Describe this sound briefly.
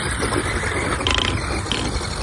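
Two stock Tamiya Grasshopper RC buggies driving on a dirt track.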